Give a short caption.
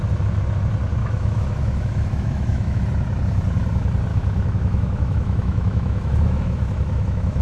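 Toyota Land Cruiser 80 Series engine running steadily at low revs as the 4x4 crawls through deep mud on a rutted track.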